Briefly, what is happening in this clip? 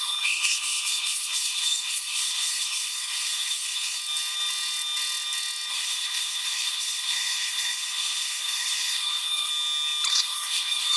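Large twist drill cutting into a metal part spinning in a metal lathe, a steady high whine of drilling with chips peeling off.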